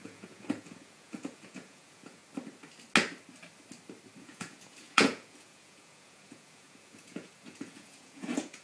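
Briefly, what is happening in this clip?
Shetland sheepdog puppy chewing and gnawing a chew toy: quiet, irregular small clicks and crunches.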